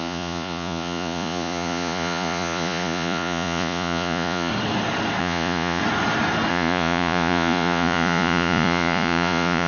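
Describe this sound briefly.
Truck-mounted Hiab knuckle-boom crane at work.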